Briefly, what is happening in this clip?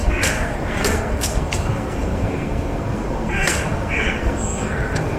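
Crows cawing repeatedly in short runs of two or three harsh calls, with a few sharp clicks in between.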